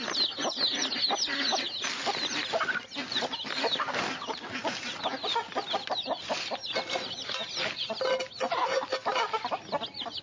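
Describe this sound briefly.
A flock of young chicks peeping constantly, many high, short chirps overlapping, with frequent light taps among them.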